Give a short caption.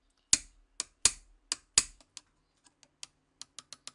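Sharp metallic clicks of a screwdriver tip working at a rust-encrusted Walther P38 pistol frame.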